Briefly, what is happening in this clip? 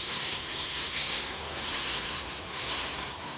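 Fine water spray from a garden hose nozzle hissing as it mists over plants and soil.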